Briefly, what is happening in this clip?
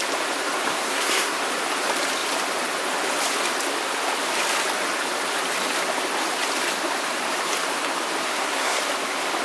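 Shallow stream running steadily.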